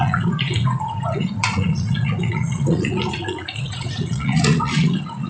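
Chicken and coconut milk bubbling in a wok, being cooked down until the coconut milk's oil separates, while a spoon stirs through it. A few sharp clicks from the spoon against the pan, the clearest about one and a half and four and a half seconds in.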